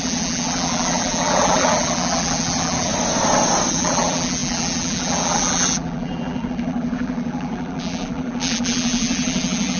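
Air spray gun hissing steadily as solid white paint goes onto a car door in its first coat. The hiss cuts off suddenly about six seconds in and returns in short spurts near the end, over a steady low hum.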